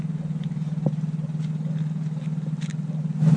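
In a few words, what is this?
engine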